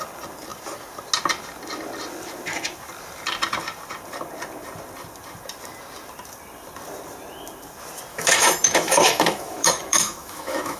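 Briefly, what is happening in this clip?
Scattered metal clinks and knocks of steam engine main bearing caps, nuts and a spanner being handled and set in place.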